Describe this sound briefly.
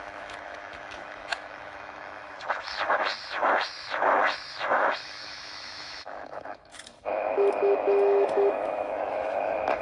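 Kolon RX-606AC portable radio on the AM band, giving out static and crackle with runs of rapid, repeated whistling bursts: interference from a nearby homemade transistor oscillator and search coil, the beat note of a DIY radio metal detector.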